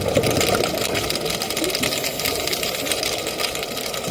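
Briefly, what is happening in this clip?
Underwater sound in a kelp forest: a dense, steady crackle of tiny clicks.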